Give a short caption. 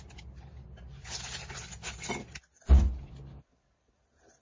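Thin plastic bag crinkling and rustling in irregular spells as it is handled, fitted into a glass and filled with cookie dough.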